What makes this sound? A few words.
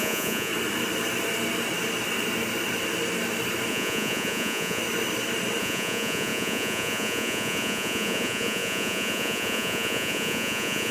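vacuum cleaner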